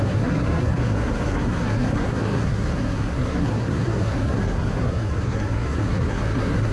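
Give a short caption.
Mack ENDT673 Thermodyne turbo diesel of a 1978 Mack CF611 fire truck running steadily at highway cruising speed, heard from inside the cab as a low drone mixed with road noise.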